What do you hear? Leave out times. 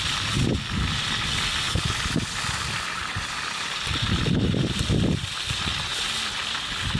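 Two whole fish frying in oil in a wok over a charcoal stove: a steady sizzle.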